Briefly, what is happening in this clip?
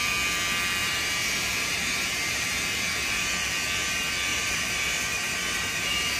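Corded electric hair clippers buzzing steadily as they cut short hair.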